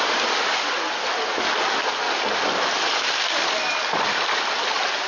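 Pool water splashing and sloshing as a polar bear wrestles a floating blue plastic drum, the loud splash of its plunge dying away in the first second. A few sharp knocks follow a second or two apart as the bear handles the drum.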